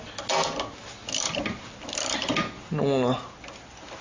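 Socket ratchet wrench clicking in three short bursts as it runs down the 10 mm bolts of a carburettor intake adapter. A brief vocal sound about three seconds in.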